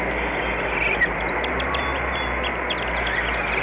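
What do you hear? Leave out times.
Outdoor nest-cam ambience: a steady rush of wind and leaves with a few faint high chirps.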